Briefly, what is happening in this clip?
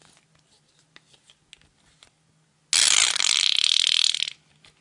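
Hands handling makeup and small decorations in trays of slime make scattered small clicks, taps and scrapes.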